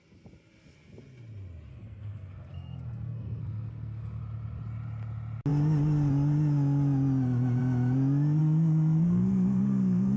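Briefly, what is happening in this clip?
Yamaha YXZ1000R side-by-side's three-cylinder engine.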